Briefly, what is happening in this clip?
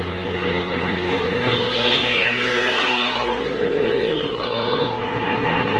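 Engine of a road vehicle running steadily at cruising speed, heard from on board.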